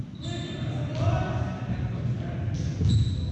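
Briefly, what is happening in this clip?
Volleyball play in a large, echoing gym: ball contacts and thuds, short high squeaks of sneakers on the court, and players and spectators shouting.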